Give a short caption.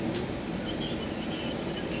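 Stockholm Metro C20 train running at speed, heard from inside the car: a steady low rumble of wheels on rails, with three sharp clicks.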